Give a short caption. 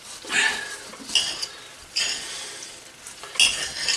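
Steel knife and fork cutting a baked pork shoulder steak on a ceramic plate.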